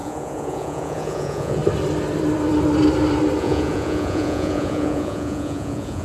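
A truck crossing the highway bridge overhead, its rumble swelling to its loudest about two and a half seconds in and then fading as it passes.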